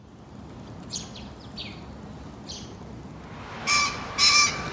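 Male green pheasant crowing: two harsh calls about half a second apart near the end. Before them come a few faint, thin, falling chirps from a small bird.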